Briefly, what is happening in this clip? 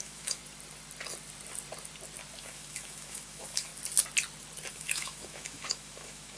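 Close-miked eating by hand: wet chewing and sharp mouth clicks of rice and spicy curry, with fingers squishing and mixing rice on the plate. Irregular crackly clicks come throughout, some much louder than the rest.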